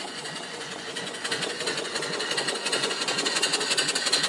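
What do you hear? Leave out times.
Home-built single-cylinder live-steam mill engine running under steam with a steady mechanical clatter.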